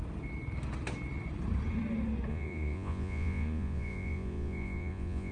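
Forklift's warning alarm beeping steadily, about three beeps every two seconds, over the low running of its engine as it moves up to the truck.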